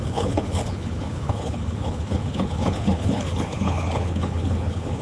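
Steady low machine hum, with small clicks and rattles from the yellow refrigerant charging hose's fitting being screwed on by hand, the sharpest click just before the end.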